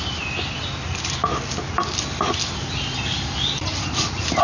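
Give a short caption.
Irregular clicks, knocks and scraping of kitchen utensils being handled, coming in clusters.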